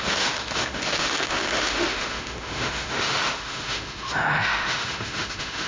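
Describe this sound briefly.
A mail package being opened by hand: irregular crinkling and rustling of the wrapping, with some tearing.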